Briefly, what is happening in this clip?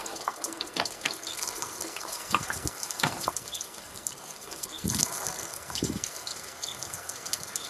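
Gasoline pouring from a plastic jerry can through a flexible spout into a machine's fuel tank: a steady trickling pour with scattered small clicks.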